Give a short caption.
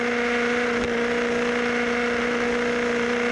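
Tamiya model car's small electric motor and gears whining steadily.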